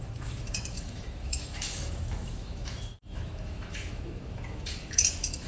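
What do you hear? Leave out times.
Close-up eating sounds of a person chewing and biting a grilled chicken drumstick held in the hand: wet mouth clicks and smacks with occasional clinks against glass serving trays, over a steady low hum.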